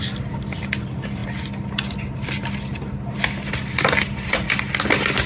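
Hand-handling of tumbled, polished stones and their wrapping: small hard clicks and rustling, scattered at first and growing into a busy run of crinkles and clicks in the second half.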